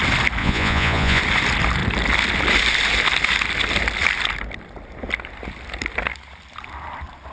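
Breaking surf wave engulfing a camera on a bodyboard: loud churning whitewater for about four and a half seconds, then dropping abruptly to a quieter, muffled churn as the camera stays under the water.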